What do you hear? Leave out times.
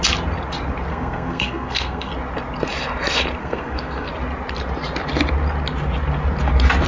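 Close-miked eating: chewing and slurping of instant noodles and dragon fruit, heard as a string of short, separate mouth sounds.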